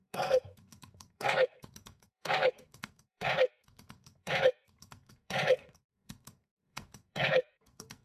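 A looped, resampled dubstep bass sound playing through Serum FX's downsample distortion and comb filter, with the filter's frequency and resonance being turned. It repeats as a short, clicky hit about once a second, with small ticks between the hits.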